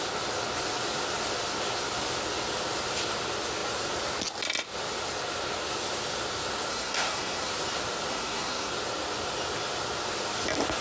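Steady hiss of background noise, broken by a quick cluster of sharp clicks about four and a half seconds in and single clicks near seven and near eleven seconds, like small hard objects being handled.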